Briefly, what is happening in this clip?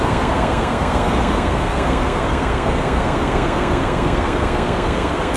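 Steady city street ambience.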